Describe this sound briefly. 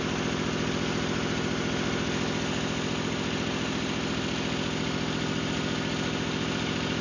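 A large engine running steadily at idle.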